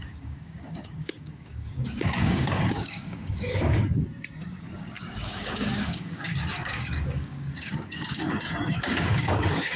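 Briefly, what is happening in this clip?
Natural-gas automated side-loader garbage truck running as it moves along the street, with a few short, high brake squeaks.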